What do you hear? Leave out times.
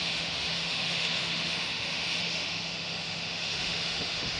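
Steady low drone of distant boat engines on the river, under wind rumbling on the microphone.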